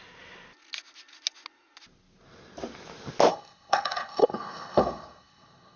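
Small plastic clicks of glue bottle and PLA parts being handled, then a sharp clack about halfway through as the cap comes off an aerosol can of glue accelerator, followed by short hissing spray bursts and a light knock.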